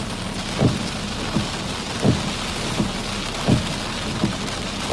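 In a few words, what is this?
windshield wiper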